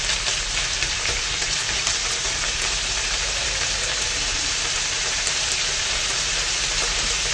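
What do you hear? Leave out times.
Lardons and onion sizzling steadily in a hot nonstick frying pan, stirred with a wooden spatula.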